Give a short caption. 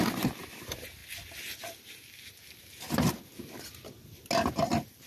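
Crackling and rustling of thick clear plastic sheeting being handled and unrolled, with scattered sharp clicks and knocks from handling gear. The sound comes in irregular bursts with quiet gaps between.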